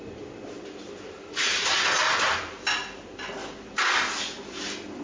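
Kitchen handling sounds from someone working at a counter: a noisy sliding sound about one and a half seconds in lasting about a second, a short knock, then another sharp sliding sound near the end that fades quickly.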